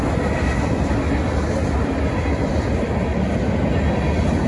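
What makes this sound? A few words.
freight train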